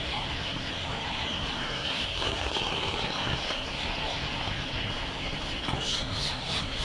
United States Minor Outlying Islands - Laysan albatross soundscape
Sand Island ... Midway Atoll ... open lavalier mics ... bird calls ... laysan albatross ... white terns ... black noddy ... bonin petrels ... background noise ...